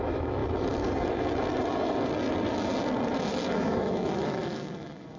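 Missile in flight, its rocket motor making a steady low rumble that fades away about four and a half seconds in.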